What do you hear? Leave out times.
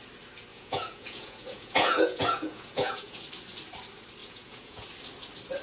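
Man coughing in repeated fits from a throat bug that won't let up: bursts of short coughs in quick runs with pauses between, over the steady hiss of running shower water.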